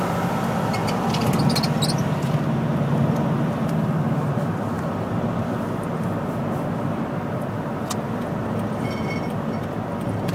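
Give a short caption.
Steady engine and road noise of a moving car, heard from inside the cabin, with a few faint clicks.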